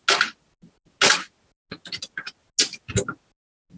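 Typing on a computer keyboard: two louder single keystrokes in the first second and a half, then a quick, uneven run of lighter key taps from about two seconds in.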